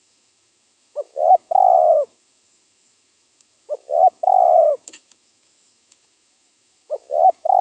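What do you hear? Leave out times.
Spotted dove cooing.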